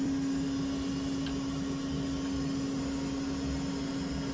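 Swarf vacuum of a record-cutting lathe running: a steady airy hiss over a constant low hum. This is the suction that draws away the thread of swarf the diamond cutting stylus lifts from the blank.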